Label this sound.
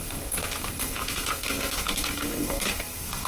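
computer keyboard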